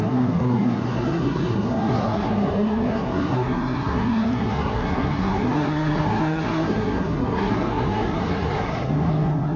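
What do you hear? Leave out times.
SK Modified race car's small-block V8 engine heard from inside the cockpit, running hard around the oval.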